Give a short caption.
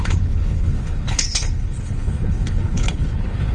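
Metal tool clatter as a car wheel is refitted: a lug wrench turning and clicking on the lug nuts and jack hardware clanking, in short bunches over a steady low rumble.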